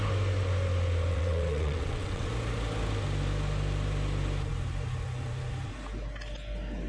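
Rotax 800 E-TEC two-stroke twin snowmobile engine, fitted with V-force reeds and a Bondi airbox, running hard under load on a dyno. About five and a half seconds in its loud engine note drops off suddenly, leaving a lower steady hum.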